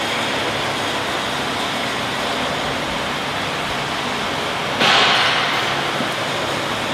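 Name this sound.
background noise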